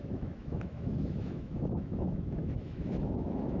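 Wind buffeting the microphone outdoors: an uneven low rumble that rises and falls with the gusts.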